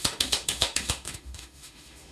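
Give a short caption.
A deck of oracle cards being shuffled by hand.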